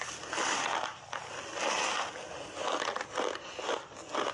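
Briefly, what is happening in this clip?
Biting and chewing a slab of ice coated in matcha powder.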